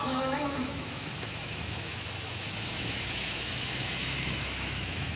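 Steady hiss of rain falling over a low, even rumble, with a guitar tune fading out at the very start.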